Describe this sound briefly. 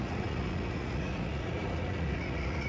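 Cessna 172S's four-cylinder Lycoming engine and propeller running steadily, heard inside the cabin as the plane rolls along a grass runway after landing.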